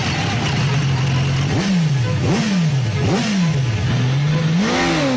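BMW S1000RR's inline-four engine idling steadily, then revved in quick throttle blips about one and a half seconds in, each rising sharply and falling back, with a longer wavering rev near the end.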